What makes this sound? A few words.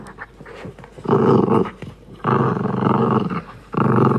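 dog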